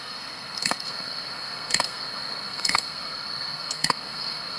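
Computer mouse button clicking four times, about once a second, over a faint steady hiss.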